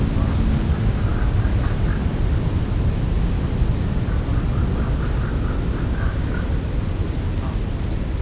mahlow, nachtbucht/mahlower seegraben: mauerweg - borderline: berlin wall trail
a plane crossing the sky, ramblers, cyclists
borderline: october 1, 2011
Berlin, Germany